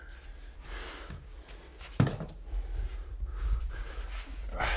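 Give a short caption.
Irregular clicks, knocks and handling noise as a steel threaded rod and a wall clamp are fitted around a metal vent pipe, with a low rumble underneath.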